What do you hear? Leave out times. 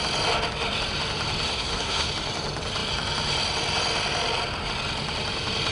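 Wood lathe turning a wooden blank while a hand-held turning chisel shaves it to a round cylinder.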